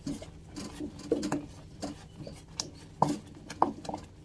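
Thick rice-flour and jelly cendol batter plopping and popping in an aluminium pot as a wooden spatula stirs it, with irregular wet pops and spatula knocks against the pot, several a second. The batter has thickened and is bubbling up as it cooks.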